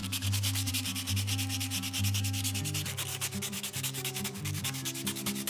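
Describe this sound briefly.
Sandpaper rubbed back and forth over a wooden spoon in quick, continuous scratchy strokes, smoothing wood that has gone rough with use.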